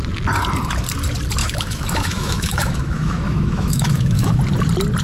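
A hooked perch splashing at the surface as it is drawn in to the bank, with light trickling water and scattered small clicks.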